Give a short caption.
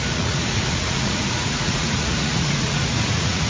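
Paper machine running at production speed (80 gsm paper at 810 m/min).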